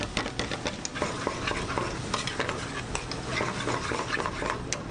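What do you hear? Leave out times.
A utensil stirring and scraping through curry sauce in a stainless steel pan over a gas flame, with the sauce sizzling and many quick clicks of the utensil against the pan.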